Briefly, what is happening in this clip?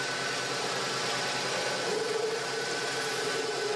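Metal lathe running with a steady hum.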